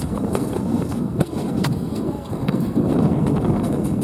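Running footsteps of soccer players on a hard dirt pitch, with several sharp knocks, the loudest about one and a half seconds in, over wind buffeting the microphone.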